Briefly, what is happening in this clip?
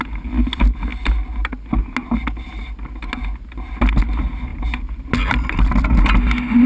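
Wind buffeting the microphone of a camera mounted on a hang glider, a low rumble, with irregular knocks and rattles as the glider and its launch dolly are handled.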